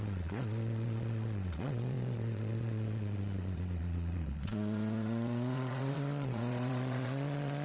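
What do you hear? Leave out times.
Yamaha MT-09 three-cylinder engine through a full titanium Akrapovic exhaust with no baffle, ridden on the road.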